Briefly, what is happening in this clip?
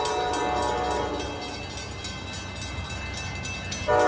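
Distant train horn.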